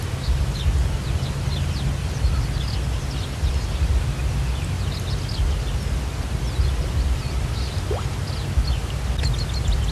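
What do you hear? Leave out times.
Open-air field ambience.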